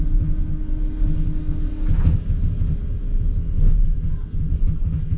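ČKD Tatra T6A5 tram running along the track, heard from the driver's cab: a steady low rumble with a constant hum that stops about one and a half seconds in. A few sharp knocks come through the rumble.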